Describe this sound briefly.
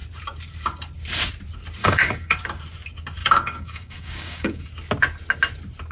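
Irregular metallic clinks and taps of a 21 mm open-end wrench on the sensor in the oil filter housing, as it is fitted, repositioned and turned to break the sensor loose.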